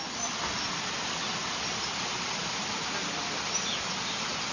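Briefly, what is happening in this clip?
Steady rush of falling water from a waterfall.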